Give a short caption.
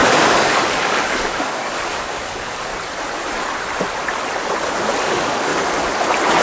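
Ocean surf washing onto a beach.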